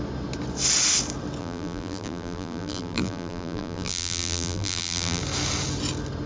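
Soldering iron on a fluxed brass joint, three short hissing sizzles as the flux boils off.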